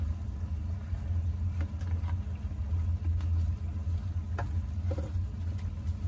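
Chicken adobo simmering in thick sauce in a nonstick wok, faint pops and a couple of spatula knocks against the pan as it is stirred about four and a half seconds in, over a steady low machine hum from the kitchen.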